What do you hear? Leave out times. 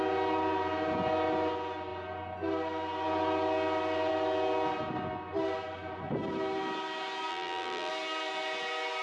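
Freight locomotive's multi-chime air horn sounding for a grade crossing: three blasts, the last one long.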